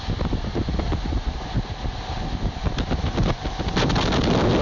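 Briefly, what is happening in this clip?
Wind rushing and buffeting the microphone held out of a fast-moving express train's open window, mixed with the train's running noise.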